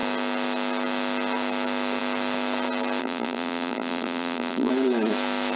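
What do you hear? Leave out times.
Steady electrical mains hum with a buzzy stack of overtones, picked up by the recording.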